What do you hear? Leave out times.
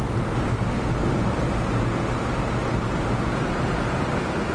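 Steady road and engine noise inside a moving car, a low rumble and hum with no change in pace.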